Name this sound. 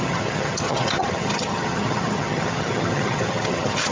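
hand tools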